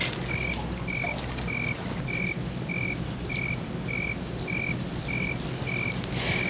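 A cricket chirping faintly at an even pace, about three chirps every two seconds, over a low background hum.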